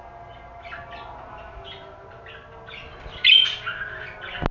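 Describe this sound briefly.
Budgerigars chirping and squawking in short, scattered bursts of chatter.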